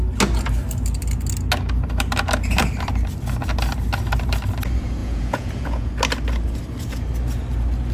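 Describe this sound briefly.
Scattered small clicks and taps of hand tools and parts being handled while changing the spark plug and ignition coil on a BMW B58 engine.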